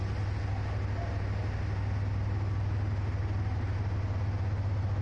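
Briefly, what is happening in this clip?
Diesel locomotive of a passenger train pulling slowly through the station.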